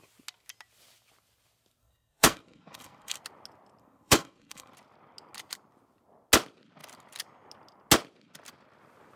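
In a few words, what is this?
shotgun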